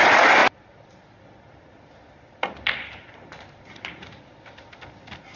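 Audience applause that cuts off abruptly under half a second in. About two and a half seconds in, a snooker cue tip clicks against the cue ball, which then cracks into a red a quarter second later, followed by a few fainter ball clicks.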